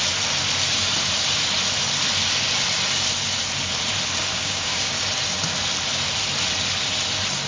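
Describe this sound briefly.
Steady sizzling of chicken, shrimp, sausage and leafy greens stir-frying in a hot wok as a spatula tosses them, over a low steady hum.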